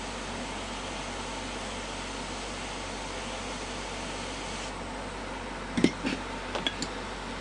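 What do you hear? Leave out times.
Steady fan-like whir of bench equipment running during SMD soldering.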